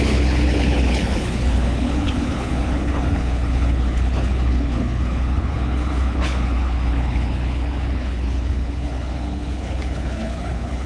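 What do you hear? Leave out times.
Vehicle traffic: a steady low engine rumble that swells and eases as vehicles pass.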